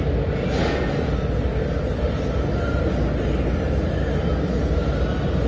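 Industrial belt-type annealing furnace running: a loud, steady mechanical rumble with a hiss over it. A brief hiss rises out of the noise about half a second in and again near the end.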